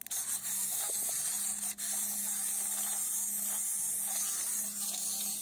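Small plastic wind-up toy: a few quick clicks as it is wound, then its clockwork spring motor buzzing steadily for about five seconds as it runs down, stopping just before the end.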